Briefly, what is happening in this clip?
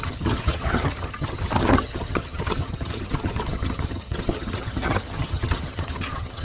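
Mountain bike ridden down a rough forest trail: continuous rattling and knocking from the bike over the bumps, with a steady low rumble of wind and ground noise on the bike-mounted microphone.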